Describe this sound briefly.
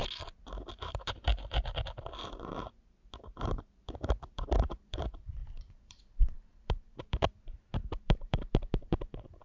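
A metal ear pick scratching and tapping right on a handheld recorder's microphone grille, for ear-cleaning ASMR: dense spells of scraping broken by many sharp clicks.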